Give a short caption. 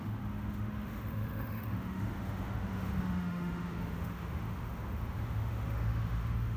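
Road traffic.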